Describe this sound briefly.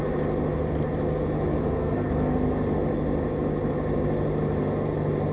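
Jabiru light sport aircraft's engine and propeller running steadily, heard from inside the cockpit while taxiing.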